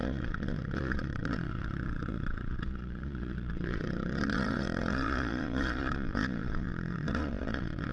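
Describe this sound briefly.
Race ATV engine heard from on board, revving hard and falling back over and over as the rider works the throttle along a rough dirt trail, with clattering from the machine over the bumps.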